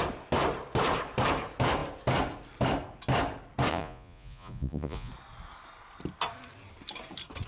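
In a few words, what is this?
mallet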